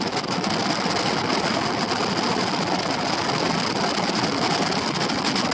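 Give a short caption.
Benelli TRK 702 X parallel-twin motorcycle riding at a steady cruising speed: the engine runs under a steady rush of wind noise on the onboard microphone, with no revving or gear changes standing out.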